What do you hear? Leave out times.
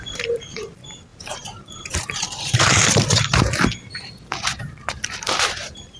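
Cat chewing a lizard.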